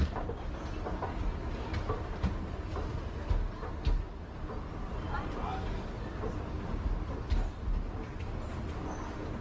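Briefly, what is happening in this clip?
Escalator running: a steady low rumble with light scattered clicks from the moving steps, under faint voices of people around.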